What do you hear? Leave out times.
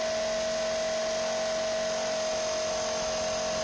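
Blade 400 electric RC helicopter running steadily: a loud, constant whine from its motor and rotor that holds one pitch throughout.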